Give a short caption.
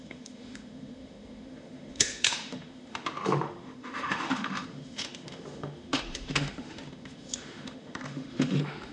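Scattered small clicks, taps and short scrapes of hands working wires, crimp terminals and the plastic housing of a clothes iron during a cord replacement, over a steady low hum.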